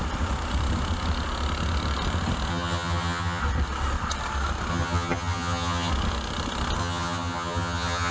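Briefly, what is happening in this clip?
Sodi RT8 rental kart's four-stroke engine running hard at racing speed, heard from an action camera on the kart, with a deep rumble and a loudness that wavers continually.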